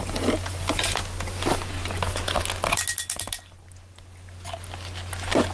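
Cat licking and eating Churu lickable paste treat from a small dish: a run of small wet lapping clicks. About three seconds in there is a quick burst of louder, sharper clicks.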